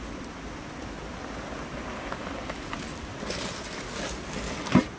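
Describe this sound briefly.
Foil-wrapped fish lifted from a wood-fired oven: aluminium foil crinkling.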